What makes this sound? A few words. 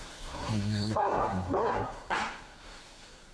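dog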